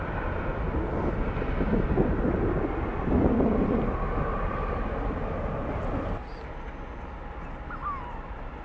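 Harbour ambience: a low rumble from a large passing ferry's engines under a steady wash of noise. About six and a half seconds in it gives way to a quieter hum, with one short bird call about a second later.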